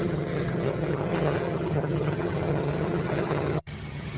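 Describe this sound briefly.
Motorcycle engine running while riding.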